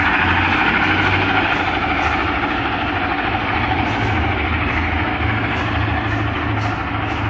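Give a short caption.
Steady rumble of a heritage passenger train pulling away along the line.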